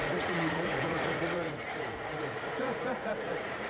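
Several people talking in the background over a steady street noise, with a laugh near the end.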